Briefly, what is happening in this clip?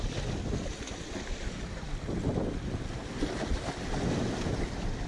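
Small waves washing and breaking against jetty rocks, with wind buffeting the microphone in low rumbling gusts.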